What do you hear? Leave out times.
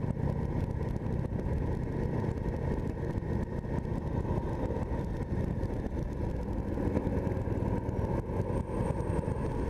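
2015 Indian Chief Vintage's Thunder Stroke 111 V-twin running at a steady cruise, with wind and road noise over it.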